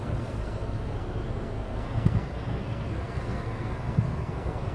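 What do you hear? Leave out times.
Heavy diesel engines running steadily, heard from inside a semi-truck's cab, while the mired truck is pulled out of the mud.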